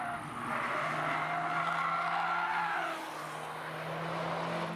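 Mercedes-AMG A 45 hatchback cornering hard: its tyres squeal for about three seconds, then fade, while its turbocharged 2.0-litre four-cylinder engine keeps running underneath.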